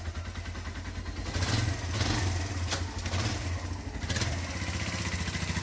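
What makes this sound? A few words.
motorcycle engine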